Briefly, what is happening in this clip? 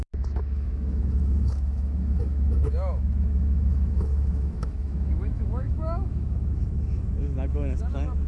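Pickup truck engine running, with people talking over it.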